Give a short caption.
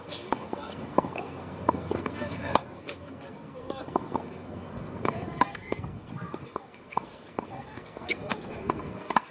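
Tennis ball struck by a racket in a rally on a hard court.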